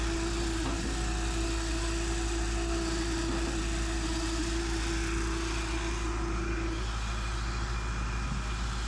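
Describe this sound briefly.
Diesel engine of a trailer-mounted concrete mixer pump running steadily under load while concrete is pumped, with a steady whine that cuts out briefly a few times.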